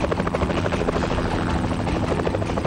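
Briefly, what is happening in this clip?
Small experimental coaxial-rotor helicopter, the Yakovlev 'Shutka', hovering low with its engine and rotors running steadily in a fast, even chatter.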